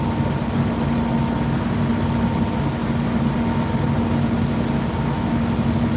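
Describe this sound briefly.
Indesit IDC8T3 8 kg condenser tumble dryer running: a steady motor-and-fan hum, with a faint higher whine that wavers a little in pitch.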